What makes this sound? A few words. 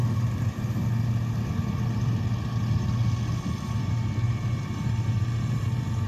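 tractor engine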